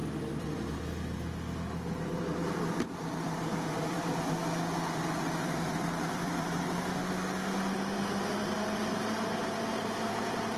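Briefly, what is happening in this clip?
UAZ 469's four-cylinder petrol engine running at a raised idle, revving on its own; the men suspect a stuck choke.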